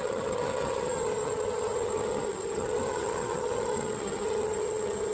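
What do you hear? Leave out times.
ZMR250 mini quadcopter's brushless motors and propellers whining steadily in flight, heard from its onboard camera.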